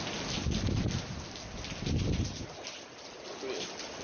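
Storm wind and rain: a steady rain hiss with two heavy gusts buffeting the microphone, about a second in and about two seconds in.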